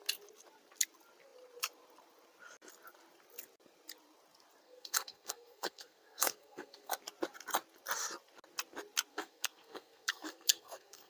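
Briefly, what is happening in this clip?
Close-miked eating: a man chewing and biting mouthfuls of rice, fish fry and prawn curry eaten by hand, with frequent irregular wet clicks and crunches.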